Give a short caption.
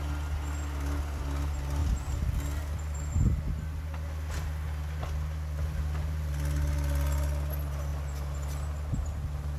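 Small crawler bulldozer's diesel engine running steadily as it pushes dirt, with a few short knocks.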